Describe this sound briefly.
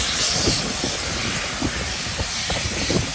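Steam hissing from two steam locomotives standing ready to leave, LMS Black Five 44806 and rebuilt West Country Pacific 34028 Eddystone.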